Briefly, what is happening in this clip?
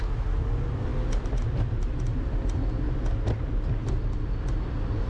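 Electric scooter riding along a sidewalk, heard from its handlebar-mounted camera: a steady deep rumble of road vibration and wind on the microphone.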